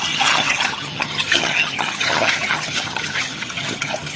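Bare feet wading through shallow water over mud in a flooded rice paddy: irregular splashing steps and sloshing water.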